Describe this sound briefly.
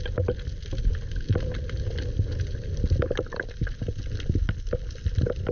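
Underwater sound.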